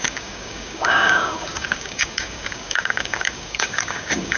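Scattered sharp plastic clicks and crinkles as fingers pry open the clear plastic canopy of a small toy helicopter. A soft "wow" comes about a second in.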